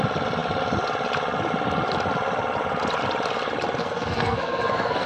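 Small motorboat engine running steadily across the water, a continuous hum, with irregular low rumbling underneath.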